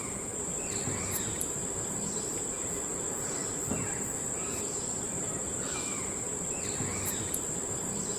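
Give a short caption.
Insects trilling in a steady, unbroken high drone, with short falling chirps repeating throughout and a few faint paired high clicks.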